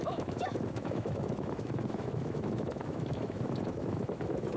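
Horses galloping: a dense, continuous clatter of hoofbeats.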